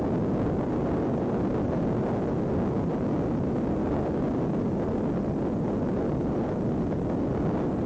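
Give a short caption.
Loud, steady rumble of wind buffeting the microphone of a camera moving up a road climb, with no break or change.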